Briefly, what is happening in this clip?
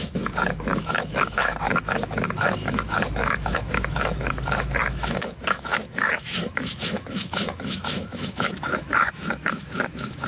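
A cylindrical grinding stone is being rolled back and forth over cumin seeds on a flat stone slab (Bengali sil-nora), making a gritty, rhythmic scraping.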